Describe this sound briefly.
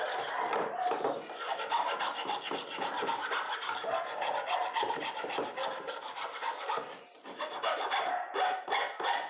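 Flat steel file rasping against pine, smoothing cut notches.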